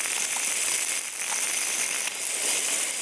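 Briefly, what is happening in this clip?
Several Hexbug Bobble Bots, small vibration-motor toys, buzzing and rattling as they wobble across a hard floor: a dense, steady clatter of tiny ticks, with a few soft knocks now and then.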